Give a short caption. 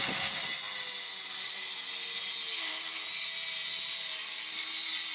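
DeWalt circular saw running and cutting shallow kerfs along a strip of treated lumber to form a lap joint.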